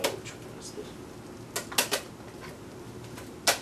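Hard plastic clicks and clacks from handling a Nerf blaster and its long plastic magazine: about five separate sharp clicks, one just after the start, a close pair around two seconds in and one near the end, over a low steady hum.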